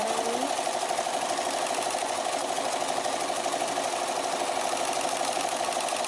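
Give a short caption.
Domestic sewing machine running fast and steadily, the needle stitching continuously through a quilt in free-motion quilting.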